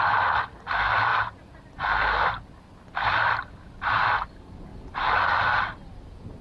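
A person breathing heavily close to the microphone: six breaths, about one a second.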